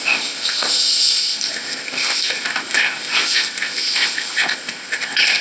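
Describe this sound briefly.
Fork clinking and scraping on a china dinner plate: a scatter of small, light clicks.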